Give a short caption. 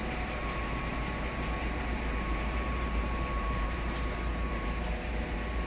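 Machinery of a fortified rice extruder production line running together, a steady mechanical drone with a few constant hum tones.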